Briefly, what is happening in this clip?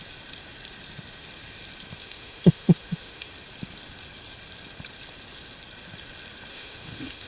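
Underwater ambience: a steady fine crackle and hiss with scattered sharp clicks and a few low knocks.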